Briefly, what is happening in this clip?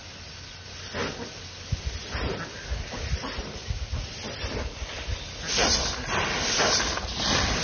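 A steady high-pitched insect drone.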